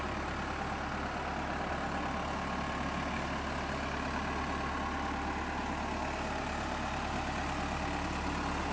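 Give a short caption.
Case 580 Super L backhoe loader's diesel engine idling steadily.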